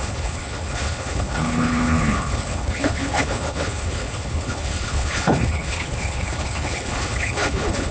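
A knife cutting through a slab of raw pork on a wooden chopping block, with one sharp knock of the blade on the board about five and a half seconds in. A cow moos once, low and brief, about two seconds in.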